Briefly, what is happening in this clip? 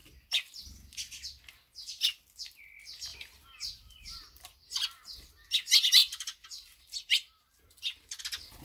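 A flock of Eurasian tree sparrows chirping in busy bursts with short lulls, with wings fluttering as birds fly in and out of a seed feeder.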